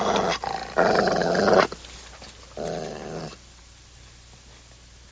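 A Rottweiler growling three times, each growl about a second long, the third quieter.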